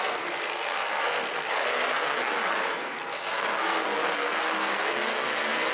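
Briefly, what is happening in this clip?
Modified pulling truck's engine running loud and rough.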